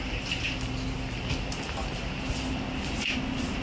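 Convenience-store room tone: a steady low hum with scattered faint clicks and taps, and one sharp click a little after three seconds in.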